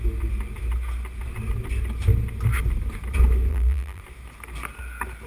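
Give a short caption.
Mountain bikes clattering and knocking as riders handle them and carry them up metal scaffolding steps, with footfalls on the treads, over a low, uneven rumble.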